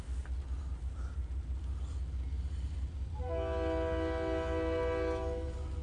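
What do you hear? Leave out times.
Approaching CSX diesel locomotive's multi-note air horn, which the railfan identifies as a Nathan Airchime RS-3K, sounding the grade-crossing signal.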